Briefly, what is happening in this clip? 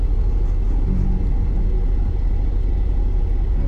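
Harley-Davidson Ultra Limited motorcycle's V-twin engine running steadily while under way on the road, a low, even drone with no change in pitch.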